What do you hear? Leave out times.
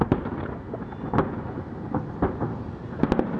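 Fireworks display.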